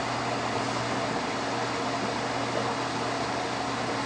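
Electric desk fan running: a steady, even hiss with a low hum underneath.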